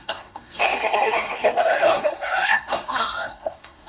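Pet parrot vocalising: a harsh, buzzy call from about a second in, then a run of high, rising laugh-like notes.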